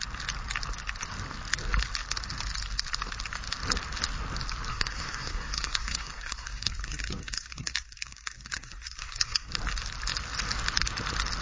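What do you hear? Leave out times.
Skis hissing and crackling through deep powder snow as the skier descends, with a steady low rumble underneath.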